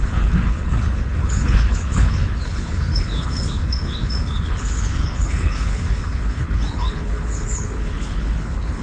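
Small songbirds chirping, short high calls scattered throughout, over a steady low rumble.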